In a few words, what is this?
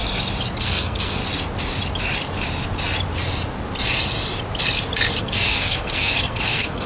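spray paint can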